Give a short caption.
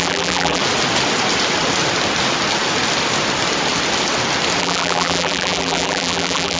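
Steady rain falling on wet asphalt and concrete, an even splashing hiss of countless drops hitting the wet ground.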